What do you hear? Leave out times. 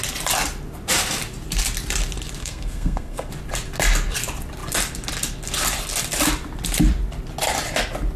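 A Panini Mosaic trading-card hobby box being torn open by hand: a faint run of short cardboard rips and packaging crinkles.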